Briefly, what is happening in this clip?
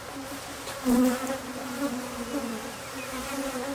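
Russian honeybees buzzing close around the microphone, their wingbeat hum wavering in pitch as single bees fly past.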